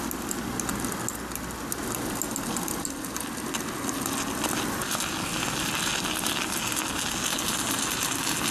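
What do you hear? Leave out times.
Shrimp and vegetables sizzling in butter in a tiny miniature saucepan, with a loud, even hiss.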